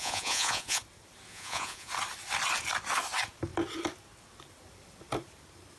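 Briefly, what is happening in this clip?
Spatula stirring and scraping a thick white dough-like mixture around a plastic bowl, in intermittent scraping bursts.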